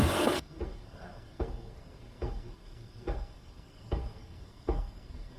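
Steady static hiss that cuts off suddenly about half a second in. It is followed by soft ticks at an even pace, a little more than one a second.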